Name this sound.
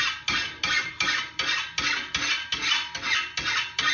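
file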